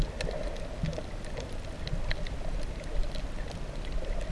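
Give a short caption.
Muffled underwater water noise from a camera just below the surface: a steady low rumble with wavering sloshing, and faint scattered clicks throughout.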